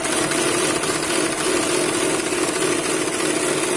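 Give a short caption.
Singer 81A1 overlock machine running at speed, stitching along the edge of a strip of cloth.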